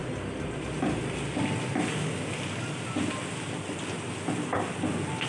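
Bitter gourd pieces sizzling steadily in oil in a non-stick wok as a slotted spatula stirs them, with several sharp knocks of the spatula against the pan.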